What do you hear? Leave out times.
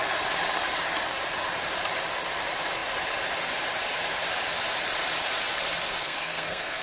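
Liquid nitrogen boiling off around a stepper motor in a glass bowl.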